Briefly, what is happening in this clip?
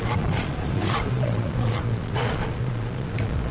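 Scattered knocks and clatters of kitchenware being handled, about eight in all.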